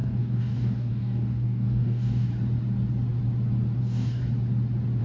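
A steady low hum with a short, sharp breath about every two seconds, in time with the sit-up reps.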